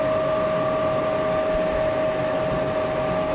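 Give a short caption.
Graphics-card fans of a running multi-GPU mining rig, spinning at about 80–90% with a steady whine.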